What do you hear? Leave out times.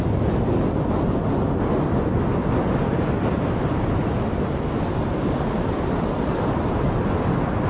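Steady wind noise on the microphone over the wash of surf breaking on a sandy beach.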